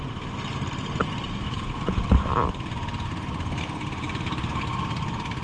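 Steady running of a boat's engine, a low rumble, with a single sharp knock about two seconds in.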